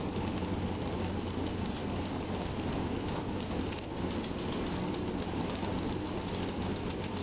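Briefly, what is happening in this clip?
Steady rain-like rush of water splashing against the sea alongside a tuna fishing ship, over a low steady hum from the ship. Scattered clicks and knocks run through it.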